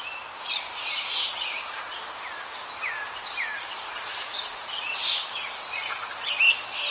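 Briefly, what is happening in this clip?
Birds chirping in the background: scattered short high calls and a few downward-sliding chirps over a steady hiss.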